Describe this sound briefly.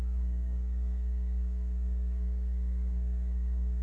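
Steady electrical mains hum on the soundtrack: a low buzz with a ladder of evenly spaced higher overtones, unchanging in pitch and level.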